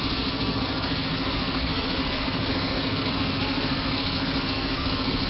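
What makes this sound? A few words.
traffic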